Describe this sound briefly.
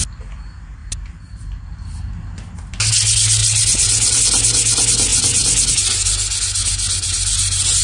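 Hand sanding with sandpaper: quick back-and-forth rubbing over dried glazing putty filling paint chips on painted steel body panels, smoothing them before primer.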